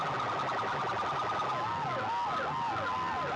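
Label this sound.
horn loudspeaker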